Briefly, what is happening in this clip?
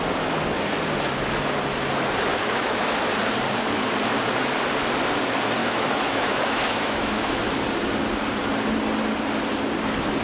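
Rough surf and wind rushing steadily, with a small boat's outboard motor running faintly underneath.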